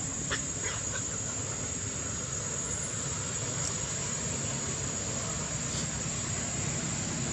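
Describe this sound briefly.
Steady outdoor ambience: a continuous high-pitched insect drone over a low rumble.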